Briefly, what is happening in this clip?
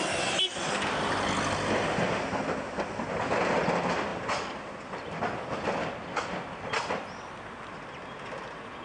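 W-class tram passing close by on street track: loud running noise of wheels on rails.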